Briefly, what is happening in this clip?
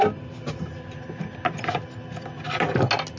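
X-Carve CNC router.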